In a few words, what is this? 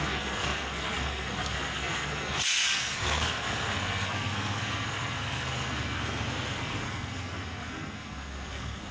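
locomotive horn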